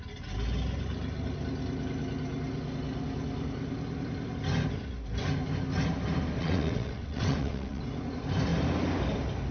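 1956 Facel Vega's V8 engine idling as it warms up from a cold start, heard from inside the car, with several short blips of the throttle in the second half.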